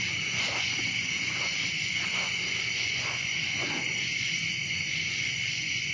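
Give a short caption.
Steady, high-pitched chorus of crickets and other night insects chirring.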